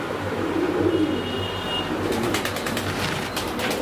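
Fantail pigeons cooing in a loft, low wavering coos in the first second or so. In the second half comes a quick run of sharp clicks.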